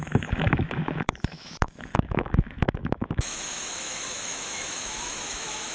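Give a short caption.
Waterfall water pouring and splashing straight onto an action camera, a muffled jumble of gurgles and knocks.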